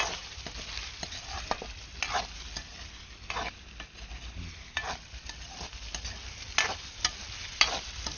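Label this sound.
wok stirring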